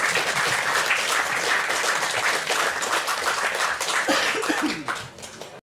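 Audience applauding, dense clapping that thins out near the end and then cuts off suddenly.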